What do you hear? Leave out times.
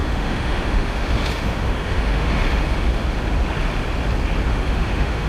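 Wind buffeting the microphone over the steady rush and splash of water along the hull of a Drabant 27 sailboat moving under sail.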